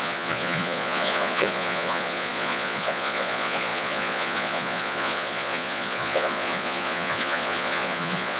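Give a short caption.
Shallow stream water rushing steadily over a flat rock slab, close to the microphone.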